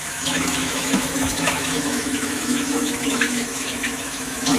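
Kitchen tap running steadily into a sink, a rush of water over a low hum, with a few light knocks.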